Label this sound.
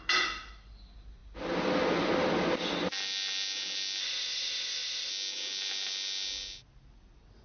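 band saw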